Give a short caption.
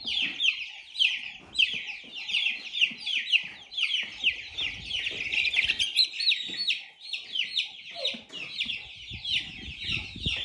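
A flock of chicken chicks peeping nonstop: many short, high chirps, each falling in pitch, overlapping densely.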